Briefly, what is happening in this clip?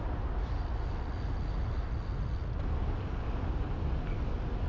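Wind noise buffeting the microphone while riding a bicycle on the road: a steady low rumble.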